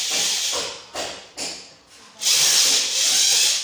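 Electric drill-driver running in bursts as it drives screws into the underside of a chair seat: a run of about a second at the start, two short bursts, then a longer run near the end.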